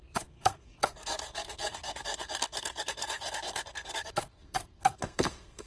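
A small blade chopping and scraping at wood: a few sharp knocks, then about three seconds of rapid scraping strokes, then several more knocks.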